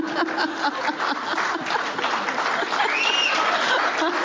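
Audience laughing and applauding at a joke, with dense clapping throughout. A short high whoop rises and falls about three seconds in.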